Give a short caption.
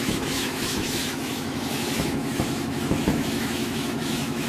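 A cloth duster rubbing chalk off a chalkboard, in repeated wiping strokes.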